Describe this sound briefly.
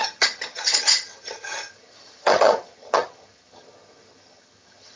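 Wooden play-gym parts, rods and strung wooden beads, clacking and knocking together as they are handled and fitted. A handful of sharp knocks.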